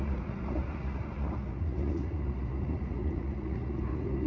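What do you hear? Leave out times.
Argo Semeru express train heard from aboard its stainless-steel coach, running at speed: a steady rumble of wheels on rail.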